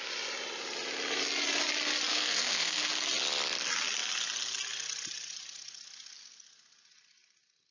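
Propeller airplane flying past: the engine grows louder, drops in pitch as it passes about halfway through, then fades away.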